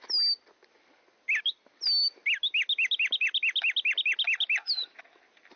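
Black-striped sparrow (tumba yegua, tico tico) singing loudly: a few separate sharp whistled notes, then a fast, even run of about eight notes a second that lasts two seconds and more and breaks off abruptly.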